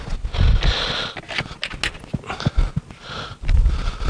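A few sharp clicks and light knocks with faint rustling: a cordless power tool and its battery pack being handled.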